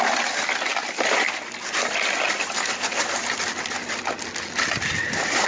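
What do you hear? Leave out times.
Ice cubes poured from a plastic bag into a plastic cooler, clattering and rattling onto the vacuum-sealed packs, with the bag crinkling.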